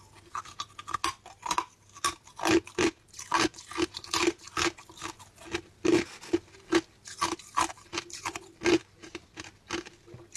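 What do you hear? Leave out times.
Hard clear ice crunched and chewed between the teeth, a long run of sharp cracks and crunches, busier in spells.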